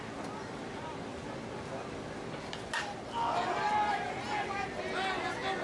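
A single sharp crack of a softball bat hitting a slowpitch softball about three seconds in, followed by players and spectators shouting.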